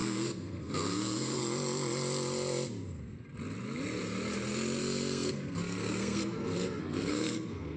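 Modified tuff truck's engine revving hard, its pitch rising and falling as the throttle is worked. The revs drop sharply a little past two and a half seconds in, then climb back up.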